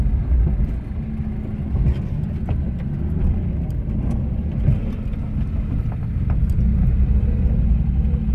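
Steady low rumble of a slow-moving vehicle's engine and road noise, with a few faint clicks over it.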